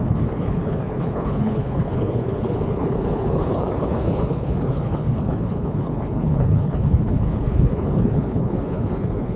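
Steady rumble of distant city traffic, with a thin, steady high tone coming in about two and a half seconds in and a brief thump right at the start.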